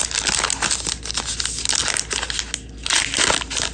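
Foil wrapper of a trading-card pack being torn open and crinkled by hand: a crackling rustle, loudest about three seconds in.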